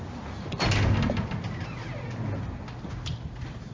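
A glass entrance door being pulled open, with one sharp clunk of the door about a second in, followed by a low steady hum of the room.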